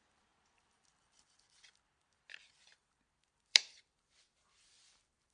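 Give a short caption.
Boning knife cutting and scraping through fat on raw beef, with the blade tapping the plastic cutting board: a handful of short, scattered cuts and taps.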